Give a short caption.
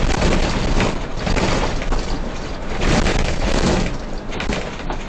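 City bus in motion heard from the driver's cab: a steady low rumble of road and engine noise, broken by several harsh crackling, rattling bursts.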